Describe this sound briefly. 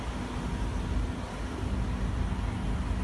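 1999 NovaBus RTS transit bus's diesel engine running as it pulls away and drives past.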